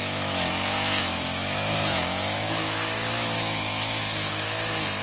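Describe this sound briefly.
Backpack four-stroke brush cutter with a Chinese Honda-copy engine running at high speed while cutting grass and weeds. The engine pitch wavers up and down as the load on the cutting head changes.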